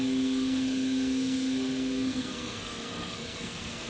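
5-axis CNC router spindle running as it carves EPS foam: a steady whine over a hiss. The strongest tone in the whine drops out a little over halfway through, and the sound gets slightly quieter.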